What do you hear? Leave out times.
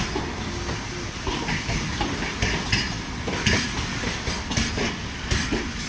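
Passenger train running at speed, heard from an open coach window: a steady rumble of wheels on the rails with irregular clickety-clack over rail joints.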